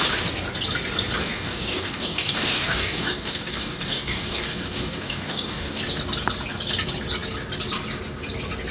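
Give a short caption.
Aquarium water trickling and dripping steadily, a constant run of small drips and splashes, over a faint steady hum.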